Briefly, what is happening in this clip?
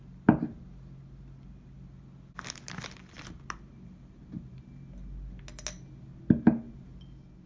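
A metal teaspoon clinking and tapping against a small glass spice jar as ground spices are spooned in: irregular light clinks and knocks.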